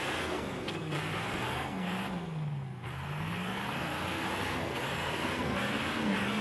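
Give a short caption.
Heavy logging truck's engine labouring through deep mud.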